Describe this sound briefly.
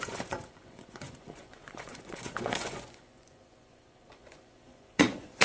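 Chopped onions being tipped into a steel pot onto raw meat, the pieces pattering and rustling as they fall in two spells.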